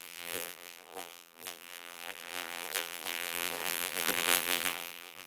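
Clear plastic wrapping crinkling and crackling as it is peeled off a perfume box and crumpled in the hands. It is busiest in the middle and thins out near the end.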